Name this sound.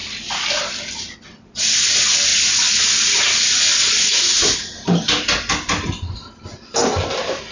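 kitchen faucet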